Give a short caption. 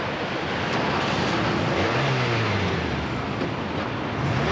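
Cars driving past close by, engine notes dropping and rising in pitch over tyre and road noise.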